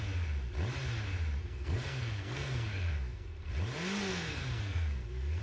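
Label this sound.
motorcycle engine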